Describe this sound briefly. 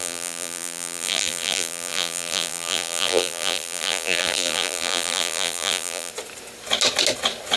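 Airsoft gunfire.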